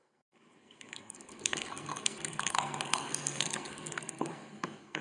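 Hot vegetable soup in a pan: many small liquid pops, drips and splashes. They start about half a second in, build, and fade near the end.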